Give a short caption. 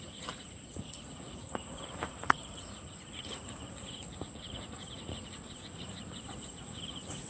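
A steady high insect drone in two pitches runs throughout.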